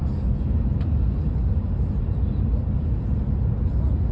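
Steady low rumble inside the passenger car of the Whoosh high-speed train running at its top speed of 350 km/h.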